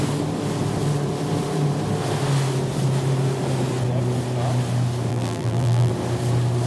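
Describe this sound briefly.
Motorboat engine running steadily at speed.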